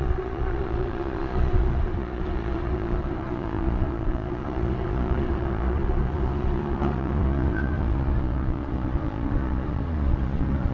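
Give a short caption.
Electric bike's hub motor whining steadily while riding, its pitch drifting slightly with speed, over a strong low rumble.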